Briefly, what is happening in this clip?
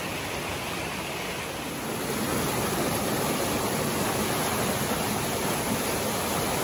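Mountain stream rushing and splashing over boulders in small cascades, a loud, steady rush of water. Its level and tone change abruptly a few times.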